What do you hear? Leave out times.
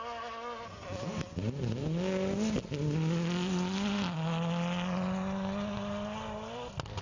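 Rally car engine revving hard through the gears on a gravel stage, its pitch climbing and dropping with each shift.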